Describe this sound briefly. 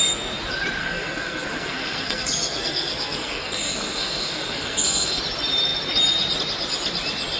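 Forest bird chorus: many short, high chirps and calls repeating throughout.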